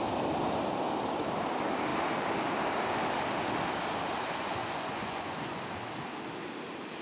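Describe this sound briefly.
Atlantic Ocean surf on a sandy beach: waves breaking and washing up the shore in a continuous rush of water. It swells and eases.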